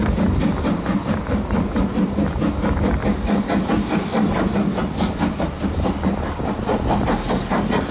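Steam locomotive working, a quick, even run of exhaust beats over a steady hiss of steam.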